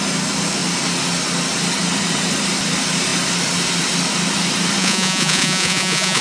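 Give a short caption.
Pressure washer jet hissing steadily on a concrete sidewalk as it blasts off stuck chewing gum, with the machine's motor humming underneath. The hiss brightens briefly a couple of times as the wand moves.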